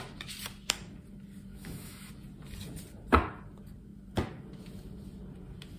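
Cards being dealt onto a cloth-covered table: a few light taps and slaps as they are laid down and handled. The loudest slap comes about three seconds in, and another follows a second later.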